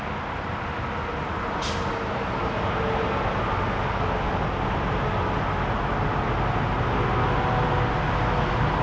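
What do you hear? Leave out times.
Steady road traffic.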